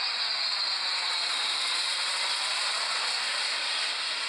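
Business jet flying low overhead on landing approach, its engines giving a steady, hissing jet noise.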